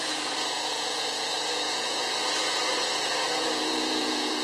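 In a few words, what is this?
quadcopter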